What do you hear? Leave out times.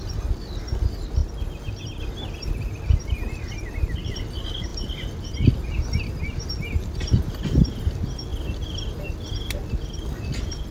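Wind rumble and irregular bumps from riding a bicycle on a paved path.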